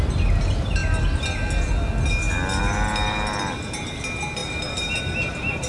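A cow lows once, about two and a half seconds in, a single call of about a second that rises and falls, over steady high ringing tones.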